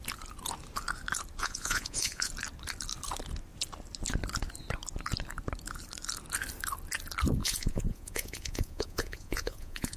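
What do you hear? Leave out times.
Close-up gum chewing with wet mouth clicks and smacks, recorded with the recorder's microphone held right at the lips. It runs as a dense, irregular patter, with a few louder low thumps scattered through it.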